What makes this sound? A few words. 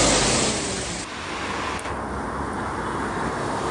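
truck engine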